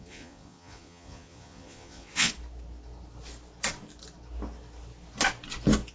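Fingers handling paper planner stickers, peeling them and pressing them down onto the page, making a handful of short, sharp clicks and taps. The loudest comes about two and a half seconds in.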